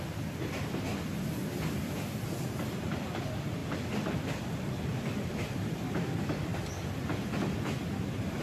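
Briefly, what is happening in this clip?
Passenger carriages of a train rolling slowly past close by: a steady low rumble with wheels clicking over rail joints.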